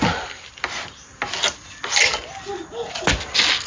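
Firewood being cut by hand: a few sharp, irregular knocks of a blade striking wood, with faint scraping between the blows.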